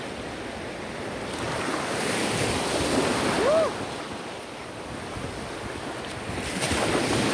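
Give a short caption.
Ocean surf breaking and washing in at the shoreline, rising and falling in about four swells, with wind on the microphone.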